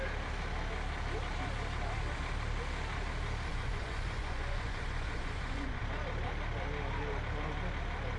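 Fire truck's diesel engine running steadily with a deep, even rumble, mixed with distant voices.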